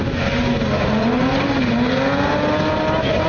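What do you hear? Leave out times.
BMW E30 engine held high in the revs while the car spins doughnuts.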